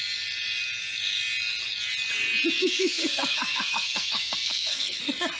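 A harsh high-pitched noise blares suddenly from a smartphone's speaker held at a sleeping person's ear. About two and a half seconds in, laughter in quick bursts joins it.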